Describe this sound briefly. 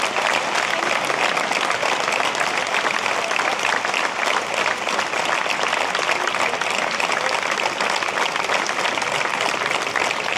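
Audience applause.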